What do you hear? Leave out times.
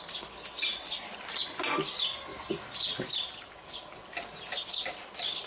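Small songbirds chirping, a steady string of short high calls repeating throughout.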